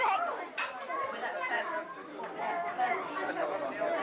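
Background chatter: several people talking at once, no words clear.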